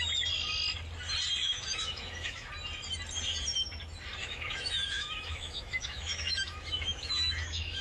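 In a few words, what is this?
bird flock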